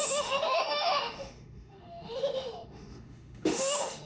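A baby laughing hard in three high-pitched bursts, the first and last breaking out suddenly, as she plays peekaboo with a parent.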